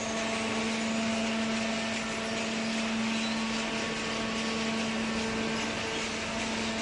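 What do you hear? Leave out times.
Automatic horizontal hydraulic paper baler running, a steady mechanical drone with a sustained hum.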